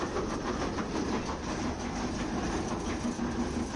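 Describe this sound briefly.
Heavy machinery running loudly and steadily: a deep rumble with a fast, dense rattling clatter.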